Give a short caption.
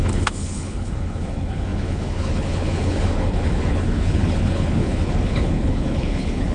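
Enclosed autorack freight cars rolling past: a steady rumble of steel wheels on rail, broken by a few sharp clanks and rattles.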